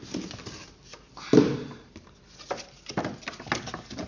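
Cardboard packaging handled: a Funko Pop box is pulled out of a cardboard shipping box, with irregular scrapes and knocks of cardboard on cardboard, the loudest a thump about one and a half seconds in.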